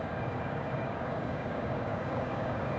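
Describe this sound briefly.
FS E464 electric locomotive hauling a regional train, rolling slowly towards the listener: a steady mechanical hum with a few faint, steady high tones, growing slightly louder.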